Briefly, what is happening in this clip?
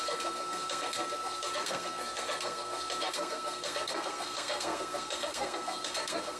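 Janome sewing machine stitching slowly through four layers of fleece: a steady motor whine under an even run of needle clicks. Run slow so the 90/14 needle, near its limit in this thickness, has time to make each stitch, and the labouring noise it made at speed is gone.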